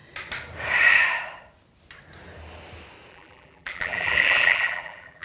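A woman's heavy, audible breathing while exercising: two long breathy exhales, one about half a second in and one about three and a half to four and a half seconds in, with a fainter inhale between them.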